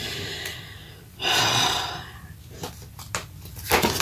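A single soft breath, under a second long, about one and a half seconds in, followed by a few faint ticks and a sharper click near the end as tarot cards are handled.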